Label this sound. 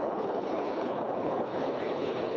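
jet engine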